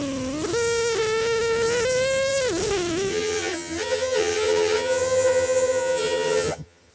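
A man humming one long, high breath through his nose, like a bee's buzz, as a yoga breathing exercise. The pitch steps up about half a second in, wavers and dips a couple of times in the middle, then holds steady and stops suddenly near the end.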